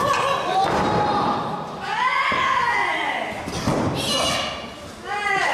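Two heavy thuds on a wrestling ring's canvas, about half a second in and about three and a half seconds in, as wrestlers land on the mat, amid high-pitched shouting from women.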